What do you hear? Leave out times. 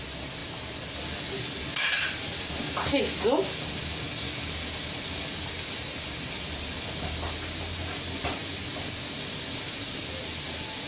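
Chopped onion and peppers sizzling steadily in olive oil in a non-stick frying pan.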